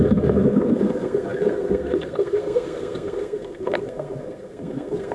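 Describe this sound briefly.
Scuba divers breathing through regulators underwater.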